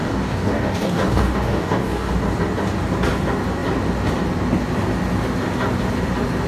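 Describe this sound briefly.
Sani-Tech 20 HP auger compactor running, its motor and turning auger making a steady mechanical noise while cardboard crackles and snaps as it is crushed.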